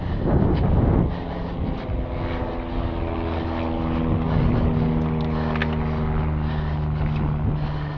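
Mountain bike riding fast down a dirt singletrack: tyres and frame rattling over the rough ground, loudest about half a second in, then a steady buzzing tone through the middle, with wind on the handlebar-camera microphone.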